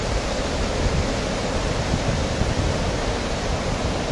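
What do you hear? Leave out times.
Steady wash of breaking sea surf, with wind rumbling on the microphone.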